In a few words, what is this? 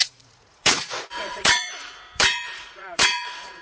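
gunshot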